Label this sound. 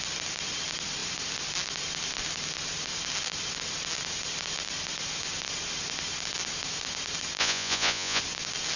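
static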